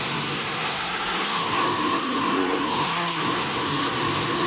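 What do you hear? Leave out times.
Chainsaw at full throttle cutting through a log, with a high hiss from the chain in the wood.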